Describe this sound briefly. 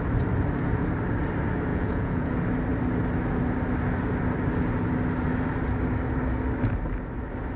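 Mercedes-Benz W124 driving at town speed: a steady rumble of engine and road noise.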